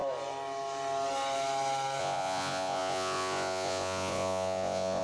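Twin piston engines of a large radio-controlled B-25 Mitchell scale model running steadily on a low fly-past. Their pitch falls from about two and a half to four and a half seconds in as the model passes.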